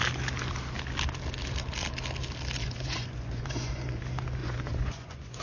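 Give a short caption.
Plastic sandwich wrapper crinkling and rustling as it is pulled off and handled, with a few scrapes of the paper tray on a metal table.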